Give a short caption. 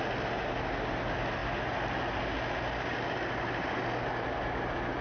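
Emirates Airbus A380 jet engines during its landing: a broad rush that fades slowly, over a steady low hum.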